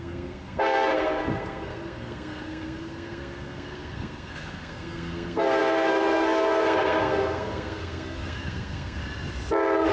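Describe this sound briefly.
Amtrak GE P42DC Genesis locomotive sounding its multi-note air horn in four blasts.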